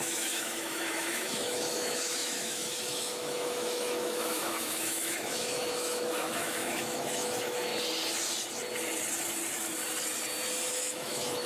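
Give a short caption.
Bissell ProLifter Swivel Pet Pro upright vacuum running steadily, drawing air through its hose attachment as the nozzle works along a carpet edge at the baseboard: a steady motor whine with rushing-air hiss, one strand of its hum wavering slightly now and then.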